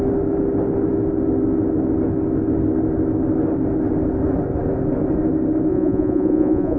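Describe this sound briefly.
Sotetsu 8000 series electric train with Hitachi GTO-VVVF control running along the line, heard from inside the car. A loud, steady rumble of wheels on rail carries level humming tones that shift in pitch a few times.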